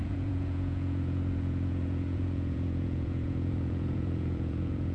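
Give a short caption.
Kawasaki KZ750 motorcycle engine running steadily on the move, with wind and road noise.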